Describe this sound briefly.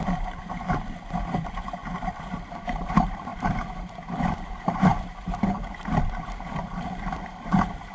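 Kayak paddling picked up by a camera on the bow of a plastic sit-on-top kayak.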